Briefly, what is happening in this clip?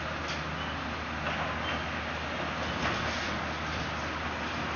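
Steady low engine rumble from heavy machinery.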